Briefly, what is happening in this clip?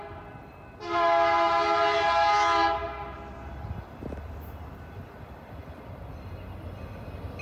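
BNSF diesel freight locomotives sounding their multi-tone air horn in a series of blasts.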